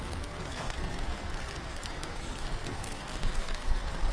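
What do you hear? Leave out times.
Steady rain falling: an even hiss with the patter of separate drops.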